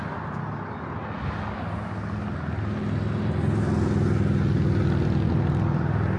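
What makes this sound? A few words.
vehicle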